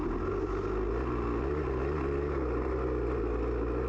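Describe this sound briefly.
Off-road dirt bike engine running loud and fairly steady under way, its pitch rising and falling slightly, heard from a camera mounted on the bike or rider.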